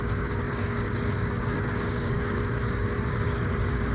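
Steady, high-pitched chorus of insects, crickets or cicadas, droning on without a break.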